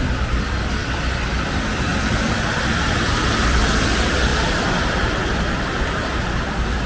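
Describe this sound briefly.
Street traffic: a steady rumble of vehicle engines and tyres.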